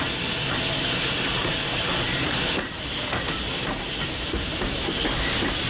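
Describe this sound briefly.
A steam locomotive hisses steam steadily, with a low hum beneath.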